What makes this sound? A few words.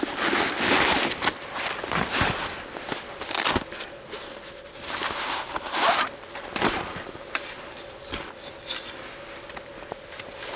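camp stove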